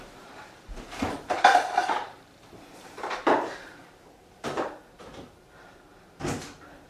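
Kitchen cupboard and dishes being handled off to the side: several separate knocks and clatters a second or so apart.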